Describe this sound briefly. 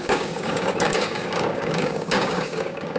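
Antique hand-cranked washing machines being run, their brass gears and mechanism clattering with a continuous, rapid, irregular clicking and rattling.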